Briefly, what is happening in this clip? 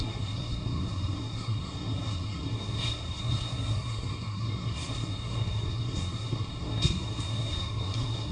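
Steady low background hum, with a few light clicks and taps as small clutch parts and tools are handled.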